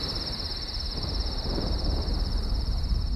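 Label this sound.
cricket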